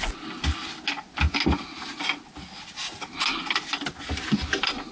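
Scattered light clicks and knocks, irregular and faint, from a laminating roller being worked over wet epoxy and fiberglass cloth on the hull's inside.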